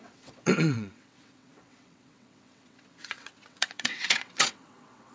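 A short voiced sound from a person, falling in pitch, about a second in, then a quick cluster of sharp clicks and taps between about three and five seconds in, from sticks of drawing charcoal being handled.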